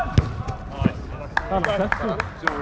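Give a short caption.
A football being kicked on an artificial pitch: a series of sharp thuds from ball strikes.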